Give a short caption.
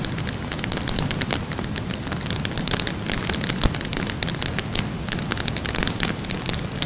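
Burning grass crackling and snapping, with irregular sharp pops over a low, steady hiss.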